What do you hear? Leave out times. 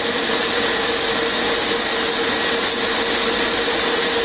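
A train running through a station, a steady loud rumble and rail noise.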